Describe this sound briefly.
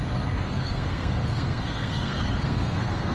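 Open-air background noise at a cricket ground: a steady low rumble of distant traffic.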